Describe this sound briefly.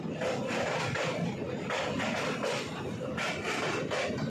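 Passenger train heard from on board, running with a continuous, irregular metallic clatter and rattle of wheels and coach, the sound of crossing a river bridge.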